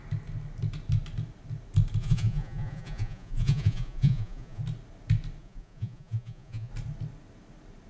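Typing on a computer keyboard: irregular runs of keystrokes, busier in the first half and sparser toward the end.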